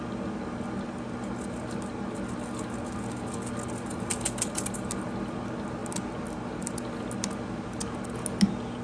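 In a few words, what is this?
metal lathe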